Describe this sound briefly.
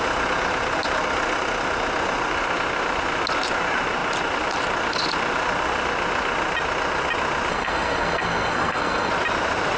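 Street traffic noise at a junction: a steady mix of idling car engines and road noise around the stopped bicycle.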